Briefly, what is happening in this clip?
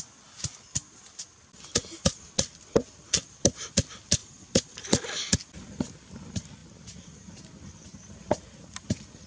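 Pestle pounding chili peppers in a mortar.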